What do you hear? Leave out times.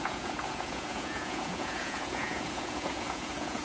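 Electric water-pump motors running steadily.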